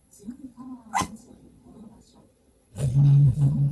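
Yorkshire terrier making soft vocal sounds, then a louder, low-pitched call of about a second near the end, pestering to be taken to bed. A sharp click comes just over a second in.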